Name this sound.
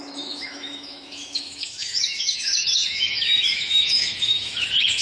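birds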